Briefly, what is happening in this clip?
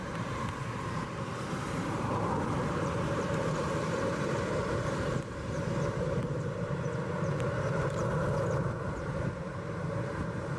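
Twin turbofan engines of an Embraer E-Jet airliner spooling up for takeoff: a steady jet noise that grows louder.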